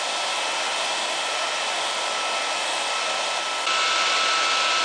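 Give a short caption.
Handheld hair dryer blowing steadily, heating the adhesive under a cracked phone camera lens.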